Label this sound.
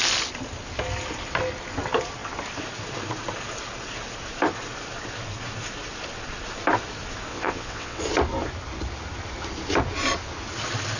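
frying, knocking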